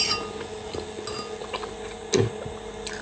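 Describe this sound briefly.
A person chewing a mouthful of macaroni and mushrooms close to the microphone, with scattered short clinks of a spoon and fork against a glass bowl.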